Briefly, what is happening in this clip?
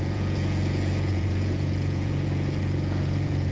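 Outboard motor of a coach launch running steadily at cruising speed: a constant low drone that does not change.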